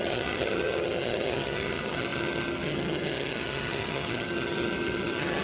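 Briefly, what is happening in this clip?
Formula 1 cars' 1.6-litre turbocharged V6 hybrid engines at racing speed, two cars running close together, the engine note climbing and dropping over and over through gear changes. The sound changes abruptly a few times.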